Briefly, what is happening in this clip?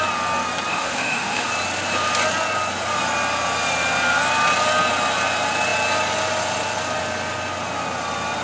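Liebherr R984C hydraulic excavator running under load, a steady diesel engine and machine whine whose pitch rises and falls as the machine works.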